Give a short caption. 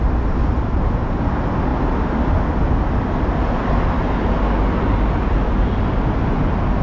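Road noise from a moving vehicle in traffic: a steady low rumble of engine and tyres.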